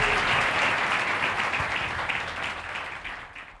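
Audience applauding, the clapping gradually fading away to silence near the end.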